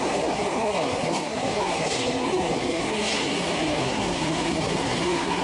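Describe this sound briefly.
Osaka Metro Tanimachi Line subway train running, its motor whine gliding in pitch over the steady rumble of the wheels.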